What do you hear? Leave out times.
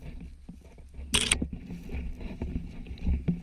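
Footsteps pushing through dense dry bracken and gorse: irregular swishing and rustling of stems against the legs.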